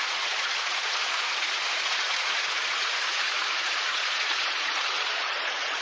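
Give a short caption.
Steady rushing of water from a forest stream and small waterfall: an even hiss with no breaks and little low rumble.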